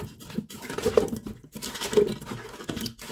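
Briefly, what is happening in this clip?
A spatula stirring lamb trotters in a little spiced water in an electric pressure cooker's inner pot: irregular wet scraping against the pot.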